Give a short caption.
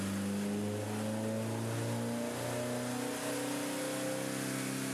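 Honda S2000's four-cylinder engine running on the rollers of a chassis dyno during a tuning run.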